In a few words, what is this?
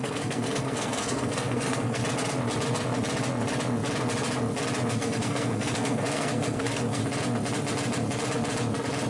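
motorcycle engine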